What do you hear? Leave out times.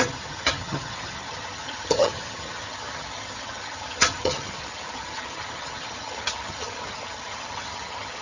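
Bell pepper strips and sliced onions sizzling in a frying pan with a steady hiss, while a metal spoon stirs them and now and then knocks against the pan with a sharp clack.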